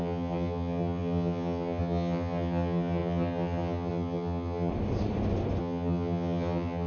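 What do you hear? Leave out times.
High-speed passenger ferry under way, heard from inside the passenger cabin.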